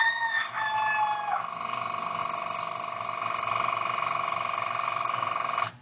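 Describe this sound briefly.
TOTAL 12 V tire-inflator compressor motor running steadily, pumping into a fire-extinguisher-tank air reservoir.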